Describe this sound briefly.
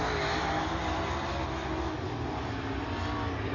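Dirt super late model race cars' V8 engines running hard as several cars circle the dirt oval, the pitch rising and falling as they back off into the turns and power out again.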